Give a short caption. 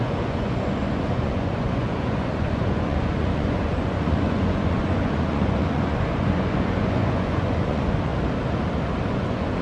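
River rapids rushing steadily, a low, even rush of fast water breaking over rocks.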